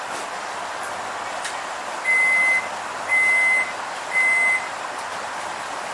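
Suburban electric train's door warning beeper sounding three even, high beeps about a second apart, over the steady hum of the carriage: the doors are about to close before departure.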